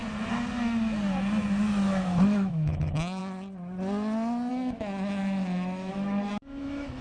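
Rally car engine running hard on a closed-road stage, its note rising and falling as it comes through the gears, then climbing again under full throttle. A sudden brief break comes about a second before the end.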